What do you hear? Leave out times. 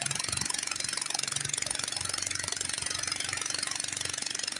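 Small outboard motor on a wooden boat running steadily under way, with a constant high hiss over the engine's low, even beat.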